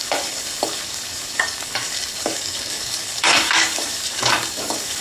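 Wooden spatula scraping ginger-garlic paste out of a small bowl and stirring a thick masala paste in a steel kadhai, with a scatter of knocks on the bowl and pan; the two loudest come close together a little past halfway. Under them, a faint sizzle of the masala frying in oil.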